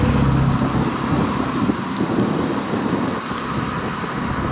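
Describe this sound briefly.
Road traffic: a lorry and other vehicles running on the road, heard as a loud, steady rumble with hiss.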